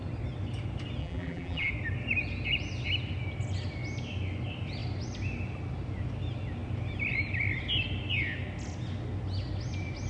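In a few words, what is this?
bird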